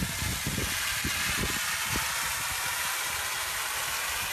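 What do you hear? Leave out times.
Garden hose spraying water onto an air-conditioner filter: a steady hiss whose tone wavers as the spray shifts, with occasional low thumps.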